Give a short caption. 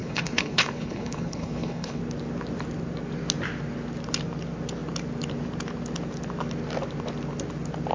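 A three-week-old kitten eating wet cat food from a bowl: irregular, quick wet smacking and clicking of its mouth as it laps and chews, over a steady low hum.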